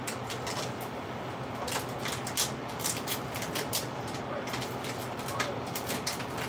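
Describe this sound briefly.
Crinkling and clicking of plastic candy packets as they are handled and tucked into a gift basket, with irregular small crackles and taps.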